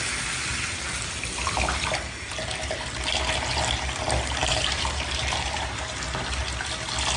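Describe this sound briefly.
Handheld shower head spraying water over a cat's fur and into a bathtub: a steady hiss of running water.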